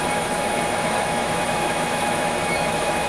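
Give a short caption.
Steady rushing noise of a fan or blower running, with a faint steady high whine on top.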